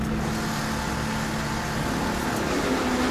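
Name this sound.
motorcycle engine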